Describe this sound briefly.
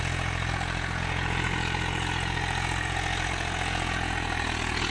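Swaraj tractor's diesel engine pulling a heavily loaded sand trailer through loose sand, hard enough that the front wheels lift.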